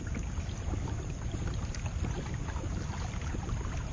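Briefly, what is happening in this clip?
Steady low outdoor noise from a fishing kayak on calm water, wind on the microphone with faint water movement around the hull, and a few light knocks spread through it.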